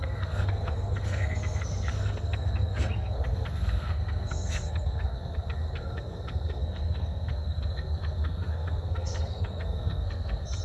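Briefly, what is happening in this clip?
Crickets and other insects calling in a steady chorus: a fast, even ticking and a thin high whine that hold through the whole stretch. A few short bird calls sound over it, with a low rumble on the microphone underneath.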